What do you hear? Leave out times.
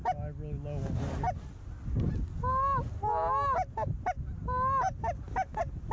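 Canada goose honks and clucks: a few drawn-out honks.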